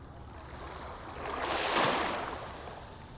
playa de ceuta, cerca de calle del veintiocho
playa beach vceuta africa spain espana waves wellen olas gente people menschen atmo
Ceuta, Spain, 16 July 2010, ~14:00